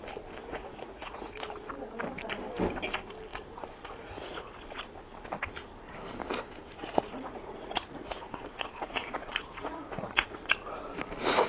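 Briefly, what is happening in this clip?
Wet chewing and lip-smacking of rice and curry eaten by hand, with fingers squishing and mixing rice into the gravy on the plate; many short sharp smacks and clicks throughout.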